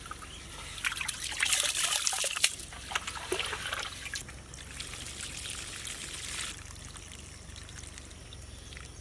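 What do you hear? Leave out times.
Dry rice pouring from a sack into a metal pot.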